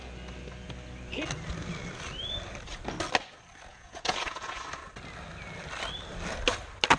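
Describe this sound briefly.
Skateboard wheels rolling on concrete, with several sharp cracks of the tail popping and the board slapping down as flat-ground flip tricks are tried.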